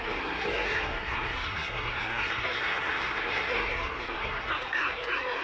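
Seabird colony on a sea cliff: many kittiwakes and other seabirds calling over one another in a dense, continuous clamour of short, rising and falling cries.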